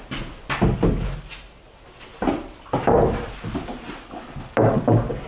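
Rough-sawn wooden battens being handled and laid down on a stack of boards, knocking and clattering against each other in a string of separate knocks, the sharpest one about four seconds in.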